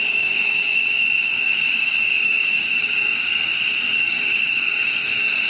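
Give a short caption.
An F-15J Eagle's twin turbofan jet engines running steadily, with a loud, high-pitched whine.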